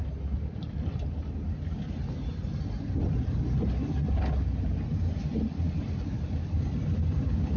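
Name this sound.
car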